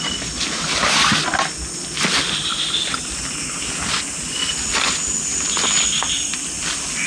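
Footsteps and rustling in dry leaf litter as a person handles gear on the forest floor and then walks off, in several short bouts with a few light clicks. Faint insects call in the background.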